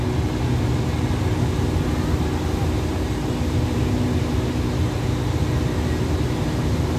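Passenger train standing at the platform, its diesel engines idling with a steady low hum.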